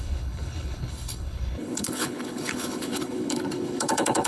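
A new axle wheel seal being tapped into the rear axle housing bore: faint handling and a click, then about four seconds in a fast run of ringing metal-on-metal taps, about nine a second.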